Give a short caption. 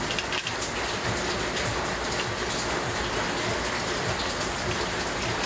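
Steady rain falling on a surface, a dense even patter with scattered sharper drip-like ticks.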